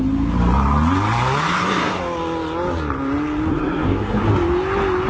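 A supercar's engine revving as the car pulls away and accelerates. The note climbs in pitch over the first two seconds, then wavers as the car drives off.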